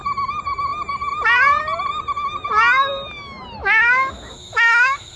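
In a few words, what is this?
cat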